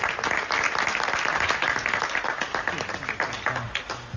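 A small group applauding: many separate hand claps that thin out and die away about three and a half seconds in.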